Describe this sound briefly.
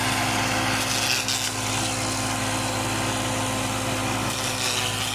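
Tractor engine driving a small tractor-mounted feed grinder, running steadily while dry corn stalks are fed in and chopped.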